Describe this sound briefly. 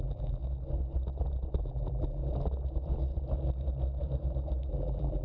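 Steady wind rush and low rumble on a camera riding along at about 20 km/h, with the bicycle's tyres rolling over a grassy, rutted forest track.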